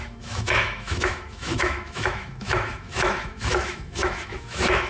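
Kitchen knife slicing white cabbage into thin shreds on a wooden cutting board, each stroke a crisp cut ending in a knock on the board, evenly at about two strokes a second.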